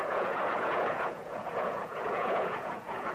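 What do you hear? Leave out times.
Jet aircraft engine noise in low-level flight: a steady rushing sound that swells and dips, heard through the hiss of an old film soundtrack.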